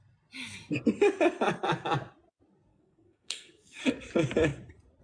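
People laughing hard, in two bursts of rapid, breathy ha-ha-ha: one about half a second in, and another a few seconds later, just after a sharp click.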